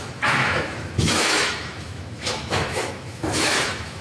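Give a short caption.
A plasterer's hand tool scraping and rubbing over fresh fine finishing plaster on a wall. The rasping is steady for most of the time.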